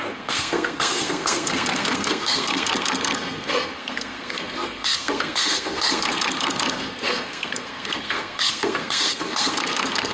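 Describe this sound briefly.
Automatic wire stripping, twisting and soldering machine running.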